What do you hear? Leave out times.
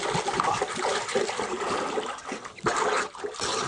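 Water splashing and sloshing in a small concrete-walled pool as people splash it with their hands, wade in and swim, in long stretches of splashing broken by a couple of brief lulls.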